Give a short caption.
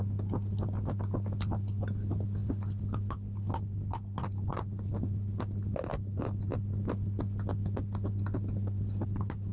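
Close-up crunching as crumbly white chunks are bitten and chewed.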